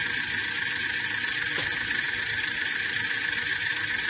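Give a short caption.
Small N20 DC gear motor spinning the magnet rotor through a universal coupling at a high, steady speed: a steady high-pitched whir.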